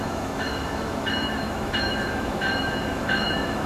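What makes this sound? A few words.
locomotive bell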